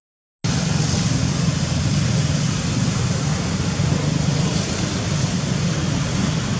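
Steady low rumble of outdoor background noise with a faint hiss above it. It cuts out completely for about half a second near the start. No animal calls stand out.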